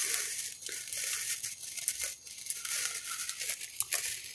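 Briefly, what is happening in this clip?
Electric gold bamboo sparkler burning: a faint, steady fizz with scattered small crackles.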